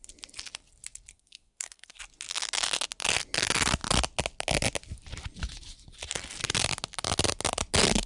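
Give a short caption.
Hook-and-loop (Velcro) strips being repeatedly peeled apart and pressed back together close to the microphone.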